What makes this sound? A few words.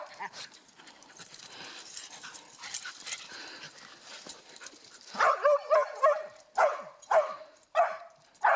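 dog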